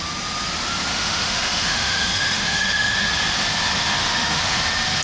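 Boeing 737-700's CFM56-7B turbofans spooling up to takeoff thrust, heard in the cockpit: a whine that rises in pitch over the first two or three seconds and then holds steady, over a constant rumble.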